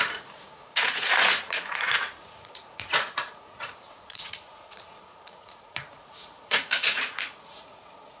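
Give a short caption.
K'nex plastic rods and connectors being handled and snapped together, with irregular sharp clicks and short scraping rattles, and pieces tapped down on a wooden tabletop.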